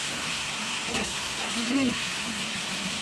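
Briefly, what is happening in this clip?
Duck curry sizzling in a steel wok as it is stirred with a metal spatula.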